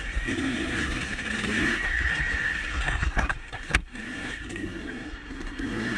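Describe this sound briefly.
Dirt bike engine running and revving up and down as it is ridden.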